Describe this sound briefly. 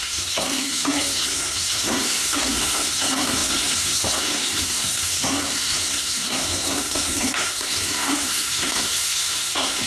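Pork sizzling as it is dry-fried in a stainless steel pot, with long cooking chopsticks knocking and scraping against the pot as it is stirred.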